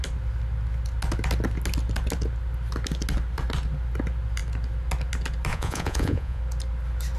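Typing on a computer keyboard: quick runs of keystroke clicks with pauses between, the last run ending about a second before the end.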